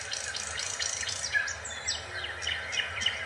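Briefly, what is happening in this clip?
Many birds chirping and chattering, with quick repeated calls and rattling trills, over a steady low hum.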